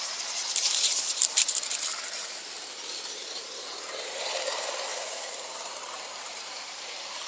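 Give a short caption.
HO-scale model train running along the track, heard from on board: a steady mechanical rattle of the wheels and drive.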